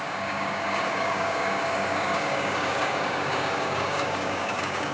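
Tractor diesel engines working under load while pulling Krone ZX 450 GD forage wagons that pick up grass, the nearest a Massey Ferguson 8670 rig passing close by. A steady engine hum over a broad mechanical rushing, swelling during the first second and then holding even.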